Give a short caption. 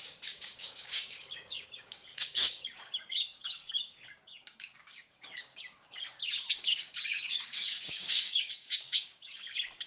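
Budgerigars chattering: a continuous run of fast chirps and clicks, high-pitched, growing louder in several spells.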